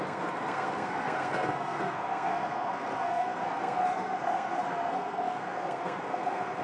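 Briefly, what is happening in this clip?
JR West 201 series electric commuter train running between stations, heard from inside the passenger car: steady rolling and running noise.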